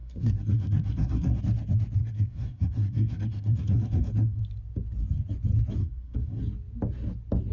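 Oil pastel pressed hard and rubbed back and forth on construction paper, coloring in an area: a fast run of short strokes for about four seconds, then slower, scattered strokes.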